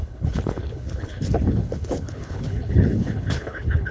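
Footsteps on a wooden boardwalk: irregular, dull low thuds as the walker moves along, with faint voices in the background.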